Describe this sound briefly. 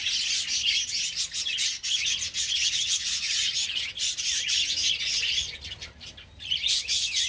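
A colony of budgerigars chattering and chirping together: a dense, unbroken high twittering of many birds at once, dipping briefly a few times.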